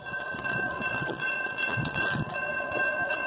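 Railroad grade-crossing warning bell ringing steadily as the crossing signal activates for an approaching train, with a few sharp irregular thumps over it.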